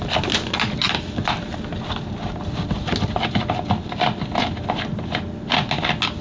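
Irregular small clicks and taps from a screwdriver backing screws out of an Echo CS-400 chainsaw's plastic recoil starter cover, and from the loose screws being handled.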